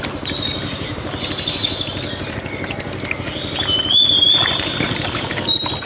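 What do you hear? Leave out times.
Birds chirping in repeated short phrases over the splashing and slapping of catfish thrashing in shallow muddy water.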